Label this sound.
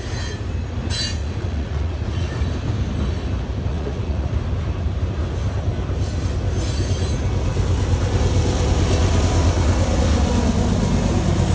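freight train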